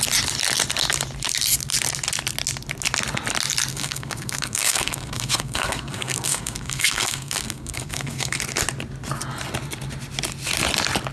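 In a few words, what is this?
foil wrapper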